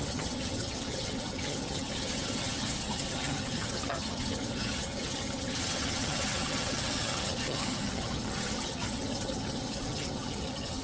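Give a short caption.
Kitchen tap running steadily into a stainless steel sink as fish are rinsed under the stream, the water splashing over hands and fish. A few short knocks come through the running water.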